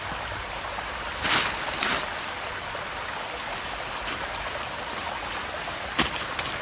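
Dry leaf litter rustling in short bursts as small plants are picked from it by hand: twice about one and a half seconds in and twice more near the end, over a faint steady hiss.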